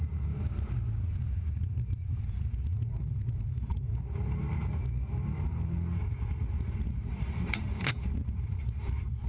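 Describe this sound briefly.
Jettec 420 jetboat's turbocharged V6 engine running at speed, its note rising and falling several times with the throttle.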